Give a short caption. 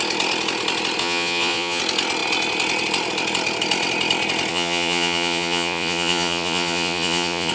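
Stihl MS180 chainsaw's small two-stroke engine idling steadily, with no revving.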